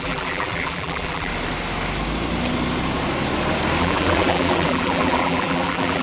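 Police SUV driving off down the street: a steady engine rumble and tyre noise that swells a little from about a second in.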